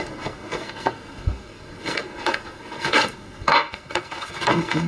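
Cardstock box and lid being handled on a craft table: a string of light paper rustles and soft taps as the lid comes off, with one sharp knock about two-thirds of the way in.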